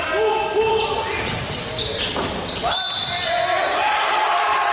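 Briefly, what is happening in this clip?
Spectators talking close by, over a basketball bouncing on a hardwood gym floor during play, all with the echo of a large gym.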